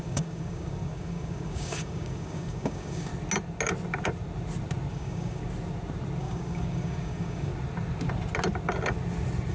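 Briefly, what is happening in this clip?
A BMW's engine idling, heard from the trunk beside the battery.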